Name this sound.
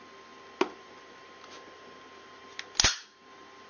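airsoft pistol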